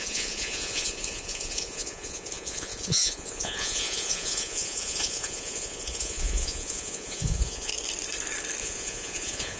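Potato kababs sizzling faintly as they shallow-fry in a little hot oil in a nonstick pan, with a short knock a little over a third of the way in as another kabab is set down in the pan.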